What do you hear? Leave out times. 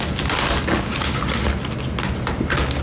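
Stiff card sticker sheets being shuffled and handled, with light rustles and scattered small taps and clicks of card against card.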